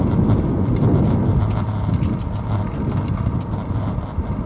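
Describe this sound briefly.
Bicycle rolling along a paved street.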